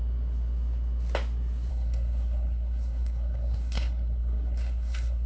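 Steady low background hum with about half a dozen faint, short clicks scattered through it, the sharpest about a second in.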